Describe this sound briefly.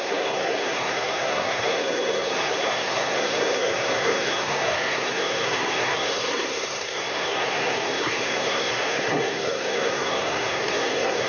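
Stick vacuum cleaner running steadily as it is pushed over a tile floor, its motor holding a constant whine.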